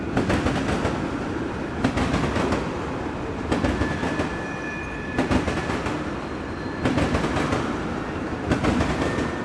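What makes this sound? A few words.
freight train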